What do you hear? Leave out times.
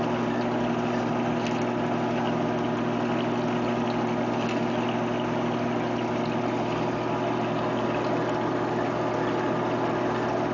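Aquarium filter pump humming steadily, with water trickling and bubbling.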